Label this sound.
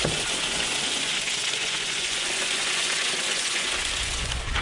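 water splashing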